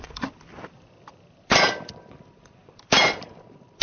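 Three .40 S&W pistol shots fired at a steel armor plate, spaced irregularly: one about one and a half seconds in, one near three seconds, and the last just before four seconds.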